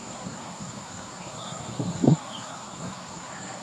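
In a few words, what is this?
golf club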